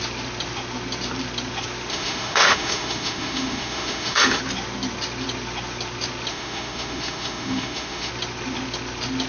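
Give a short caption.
Small metal clock parts and tools clicking sharply now and then on a workbench.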